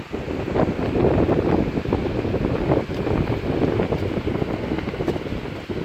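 Strong wind buffeting the microphone: a rough, gusty rumble that rises and falls irregularly.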